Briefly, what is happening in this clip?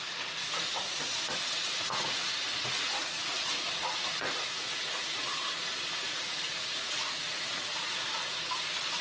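Shrimp and vegetables sizzling in a frying pan while a spatula stirs and scrapes against it with scattered clicks.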